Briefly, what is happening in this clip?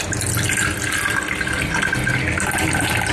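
Water splashing and trickling in several short spurts.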